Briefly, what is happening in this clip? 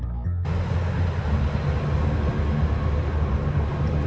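Vehicle engine and road noise.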